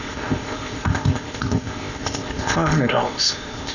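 Computer keyboard typing: a handful of separate keystrokes entering a number into a spreadsheet cell.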